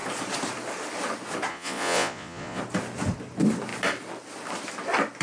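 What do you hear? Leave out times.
Fabric rustling and a padded mattress pad brushing as it is pressed around a folded plastic co-sleeper frame.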